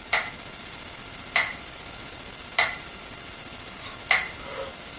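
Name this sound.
metronome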